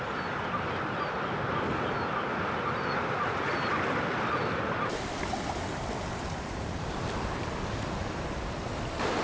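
Ocean surf breaking on a rocky shore, a steady rush of waves. The sound changes abruptly about four and a half seconds in and again near the end.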